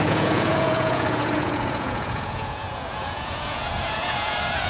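270 cc go-kart engine running as the kart passes, its note fading away over the first second or two. A higher, wavering engine note rises in again near the end.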